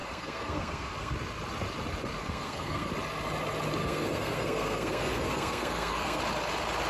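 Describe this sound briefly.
John Deere 6830 tractor's six-cylinder diesel engine running as the tractor drives about.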